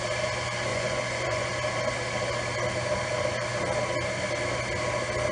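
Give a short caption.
Grizzly 7x10 mini lathe running steadily under power, its motor and gear train giving a constant whine while the tool feeds into the spinning aluminium stock.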